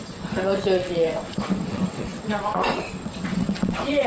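Indistinct voices of people talking at a dinner table, with a few sharp clinks of spoons against ceramic bowls.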